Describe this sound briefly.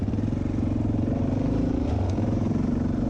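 Off-road motorcycle engine heard from the rider's on-board camera, revving up and falling back again and again as the bike rides the trail.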